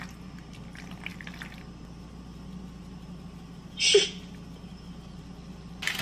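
Kitchen sounds: a steady low hum with faint scattered ticks, one short loud sound about four seconds in, then pots, dishes and utensils clattering near the end.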